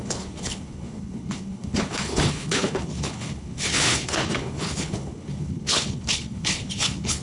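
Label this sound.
handling noise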